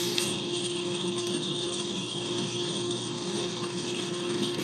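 Edison Model D phonograph spring motor running, freshly cleaned and greased: a steady whir of the spinning governor and gear train, carrying one steady hum-like tone, with a few faint ticks.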